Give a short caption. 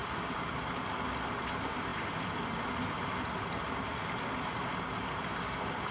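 Rain falling steadily: an even hiss without separate drops or other events.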